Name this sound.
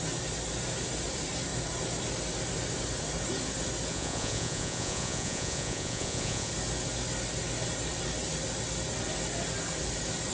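kitchen hiss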